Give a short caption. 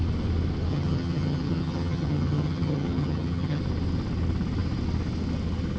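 AutoGyro Calidus autogyro's pusher-propeller engine running steadily at low power while it rolls along the runway.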